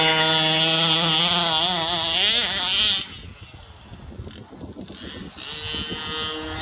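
King Motor T2000 RC truck's small two-stroke gas engine running at high revs, its pitch wavering up and down with the throttle. About three seconds in it falls to faint, then comes back about two seconds later as a steady high-pitched note.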